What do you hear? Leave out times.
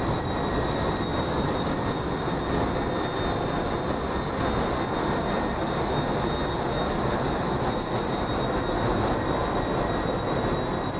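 Loud, steady din of a bulk carrier's engine room machinery running, with a strong high hiss and a few faint steady whines over it.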